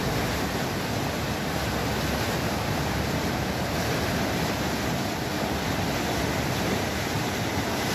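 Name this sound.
floodwater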